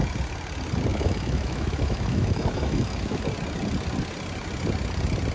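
Steady outdoor city background hum with the low rumble of distant traffic, and a faint thin high tone held throughout.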